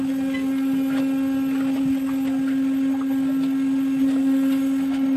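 A small engine or motor running at a steady speed, a constant hum, with faint scattered scrapes and clinks of shovels and metal pans in wet concrete.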